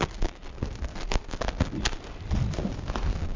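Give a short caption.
Wind buffeting the camera microphone on open water: a steady low rumble broken by dense, irregular crackles.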